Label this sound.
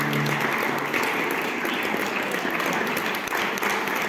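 audience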